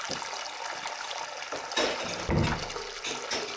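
Liquid running, with scattered small clicks and one heavy thump about two seconds in.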